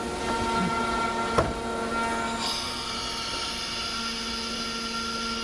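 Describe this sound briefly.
CNC router's electric spindle running with a steady high whine as the bit cuts wood.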